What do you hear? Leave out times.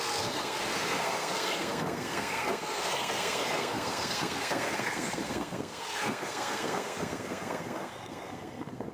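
Freightliner intermodal container wagons passing close by at speed: loud wheel-on-rail noise with rapid clacks over the rail joints and a thin high squeal now and then.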